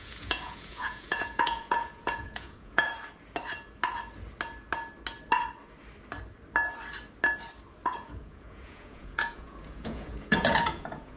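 A spatula scraping and knocking sautéed vegetables out of a stainless steel skillet into a metal mixing bowl: a run of sharp metallic clinks, about two a second, each with a short ringing tone. A louder clank comes near the end.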